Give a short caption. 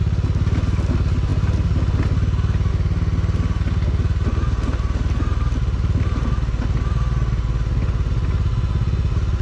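Motorcycle engine running steadily while riding, with a few sharp knocks and rattles.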